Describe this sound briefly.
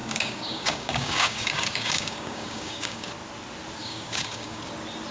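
Cloud slime being stretched, drizzled and squeezed by hand.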